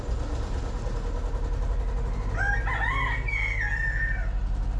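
A rooster crows once, about two and a half seconds in, a single call of about two seconds that rises, holds and falls. Under it an engine runs steadily with a low, evenly pulsing hum.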